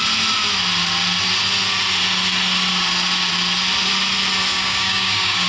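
Variable-speed angle grinder running steadily at a low speed setting, driving a felt polishing attachment against a stainless-steel exhaust pipe. Its motor whine wavers slightly in pitch and cuts off abruptly at the end.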